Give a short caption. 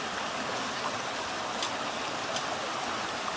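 Shallow boulder-strewn creek rushing steadily over and between rocks.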